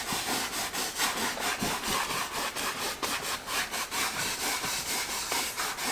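A 2-inch paint brush scrubbing oil paint back and forth across a canvas wet with liquid white: a faint, quick, repeated swishing of bristles on canvas.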